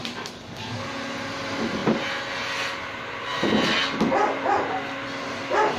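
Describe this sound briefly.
A dog barking several times, in short separate barks, over a steady low hum.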